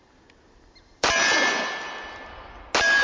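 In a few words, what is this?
pistol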